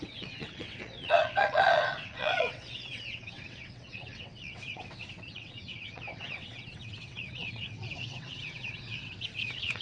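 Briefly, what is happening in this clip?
Chickens with a brood of young chicks: the chicks peep constantly in a dense high chorus, with hens clucking lower beneath them.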